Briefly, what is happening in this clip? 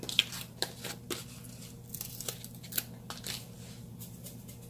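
A sheet of planner stickers being handled on paper pages.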